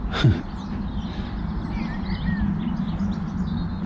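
Several small songbirds singing faintly and continuously in mixed short warbles and chirps, a chorus of warblers such as blackcaps, reed warblers and whitethroats. About half a second in, a short falling sigh close to the microphone stands out above them.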